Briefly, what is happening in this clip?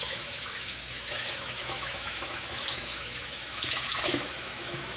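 Kitchen faucet running into a stainless steel sink while hands are washed under it: a steady rush of water that comes on sharply as the tap is turned on.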